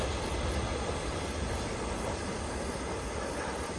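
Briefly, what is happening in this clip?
A container freight train rolling past with a steady, heavy rumble of wheels and wagons that fades as it draws away.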